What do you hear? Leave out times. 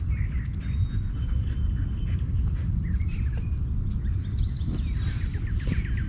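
Birds chirping over a steady low rumble.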